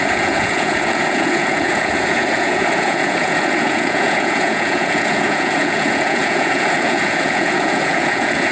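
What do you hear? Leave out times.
Rainwater runoff falling over a small earthen drop in a muddy gully and splashing into a pool below: a steady rushing splash of water.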